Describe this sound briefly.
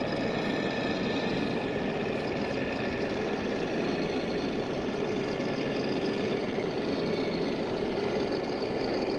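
Diesel-engine sounds from the sound modules of 1/14-scale RC trucks and construction machines, running steadily over a constant din.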